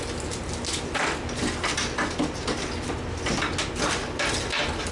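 Frozen shrimp being pulled apart and spread by hand across a metal freeze-dryer tray: irregular clicks, knocks and rustles, with a few sharper clacks about half a second in and near the end.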